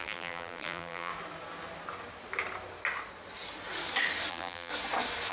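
Steel spoon scraping and tapping ground ginger-coconut paste out of a mixer jar into a steel pan, a few sharp clicks. About three and a half seconds in, sizzling and stirring begin as the paste is worked into the hot oil.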